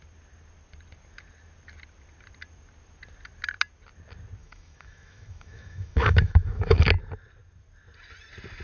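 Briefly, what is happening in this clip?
KTM 450 XC-F single-cylinder four-stroke dirt bike engine revved in short, irregular bursts with scraping, as the bike is wrestled up a rock ledge.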